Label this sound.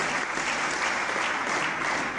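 applause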